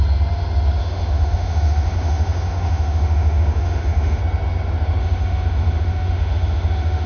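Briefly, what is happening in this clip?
VIA Rail diesel-hauled passenger trains moving slowly through a rail yard, giving a heavy, uneven low rumble. A few short hisses come through.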